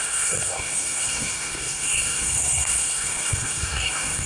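Night insects, crickets, chirring steadily in the dark, with a short high chirp repeating about every two seconds over a low rumble. A single sharp click about three seconds in.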